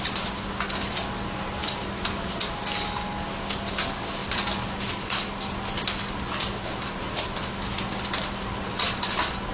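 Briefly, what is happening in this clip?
Scissors snipping Japanese fir sprigs and needles from the branches.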